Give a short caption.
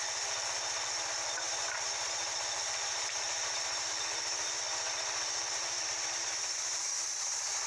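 Sawmill band saw running steadily as its vertical blade rips through a log being pushed along the table, cutting off a slab.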